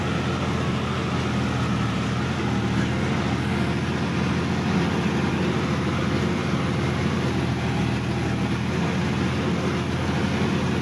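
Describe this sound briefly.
Sonalika DI-50 RX tractor's diesel engine running steadily under load, heard from the driver's seat, as the tractor works a muddy paddy field.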